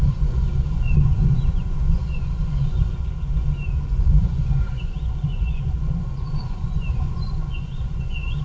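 Small songbirds giving short high chirps, scattered every second or so and coming more thickly near the end, over a steady low rumble.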